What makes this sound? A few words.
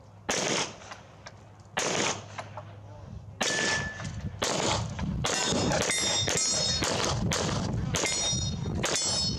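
pistol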